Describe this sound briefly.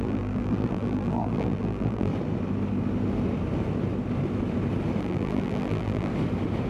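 BMW R1250 GS boxer-twin motorcycle engine running steadily at road speed, with wind rushing over the microphone.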